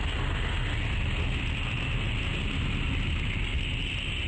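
Loaded Eaos open freight wagons rolling past at close range: a loud, steady rumble of steel wheels on the rails.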